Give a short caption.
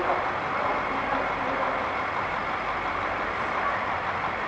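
Heavy police trucks' engines running in a street, a steady dense rumble and hum, with voices murmuring in the background.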